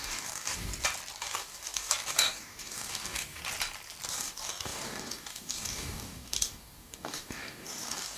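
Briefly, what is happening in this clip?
Clear plastic packing wrap crinkling and crackling as it is pulled and torn off a boom stand's tubes, with many small clicks and rustles.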